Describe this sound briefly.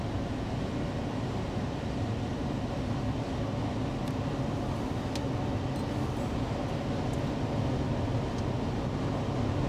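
Steady road and engine noise inside the cabin of a 2003 Acura MDX moving at highway speed: a low, even rumble.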